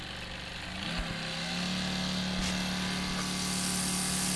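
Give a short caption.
JACK industrial walking-foot sewing machine stitching a folded leather bag handle.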